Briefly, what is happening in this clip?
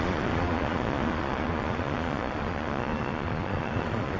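Steady road-traffic noise, an even rumble and hiss of passing vehicles.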